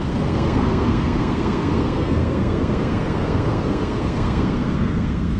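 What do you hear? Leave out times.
Shallow surf washing in foam over wet sand, with wind buffeting the microphone, a steady rushing noise.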